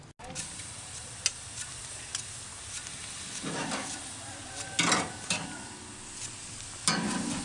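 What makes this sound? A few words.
grilling meat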